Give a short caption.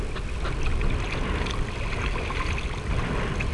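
Sea water sloshing and gurgling around the camera, over a steady low rumble, with a few faint clicks.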